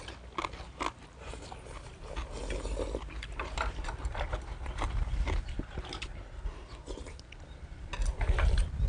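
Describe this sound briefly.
People slurping and chewing spicy instant noodle soup in uneven bursts, with spoons and chopsticks clicking against bowls now and then, over a low rumble that swells at times.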